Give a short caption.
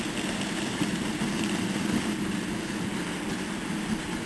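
Dog sled gliding over packed snow: the runners give a continuous rumbling scrape.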